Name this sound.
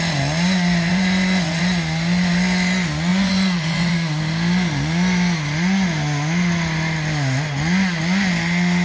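chainsaw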